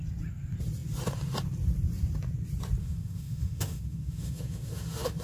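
Wooden-handled spade chopping and scraping into dry, crumbly soil while digging a pit, in irregular strokes about a second apart.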